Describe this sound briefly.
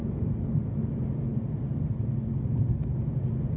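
Steady low road and engine noise heard inside the cabin of a moving car.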